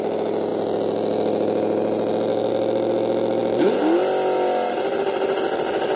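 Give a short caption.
Engine running and revving.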